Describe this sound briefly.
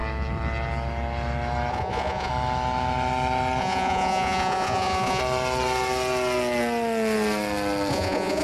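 Engine and propeller of a quarter-scale radio-controlled P-51 Mustang model in flight.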